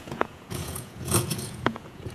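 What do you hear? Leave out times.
A plastic coin bag rustling as a bag of cupronickel 50p coins is tipped out onto a table.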